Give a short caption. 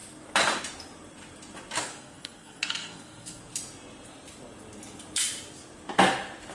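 Irregular clicks, taps and rustles of hands handling telephone cables and connectors at a plastic PABX unit while wiring it in.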